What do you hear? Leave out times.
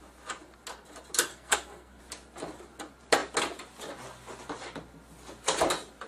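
Plastic frame clips of an LC320WXN LCD panel clicking and snapping free as the frame is worked loose and lifted off the metal backlight chassis. Many irregular clicks and knocks.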